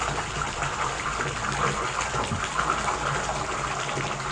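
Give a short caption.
Steady stream of water pouring from a pipe into a full concrete tank, with splashing as a person scoops and throws water in the flow.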